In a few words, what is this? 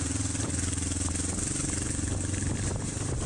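motorcycle engine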